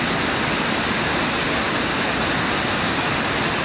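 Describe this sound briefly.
Steady rush of the water pouring over Brooks Falls and through the rapids below it, an even roar that does not change.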